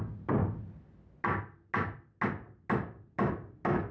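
Claw hammer driving a nail through a wooden bracing board into a eucalyptus shoring prop: about nine sharp strikes, two a little apart, then after a short pause a steady run of about two a second.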